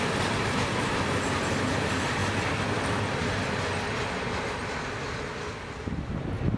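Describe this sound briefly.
Loaded Eaos open freight wagons rolling past at close range, a steady rumble with clicks and knocks from the wheels.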